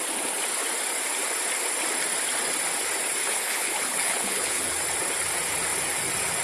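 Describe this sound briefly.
Steady rush of stream water under a constant high drone of insects.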